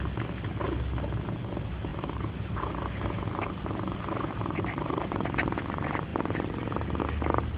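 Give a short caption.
Domestic cat purring steadily at close range.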